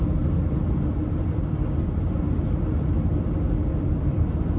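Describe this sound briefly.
Steady low road and wind rumble inside a car travelling at highway speed in strong typhoon winds.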